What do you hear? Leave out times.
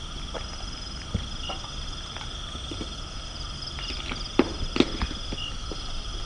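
Night-time chorus of calling insects, a steady high chirring with repeated short chirps. Irregular footsteps and small knocks on a hard floor sound over it.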